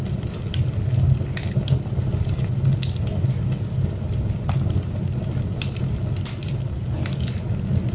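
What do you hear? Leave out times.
Wood fire burning in a fireplace, crackling with scattered sharp pops and snaps over a steady low rumble.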